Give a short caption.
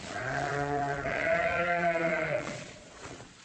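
Sheep bleating over and over.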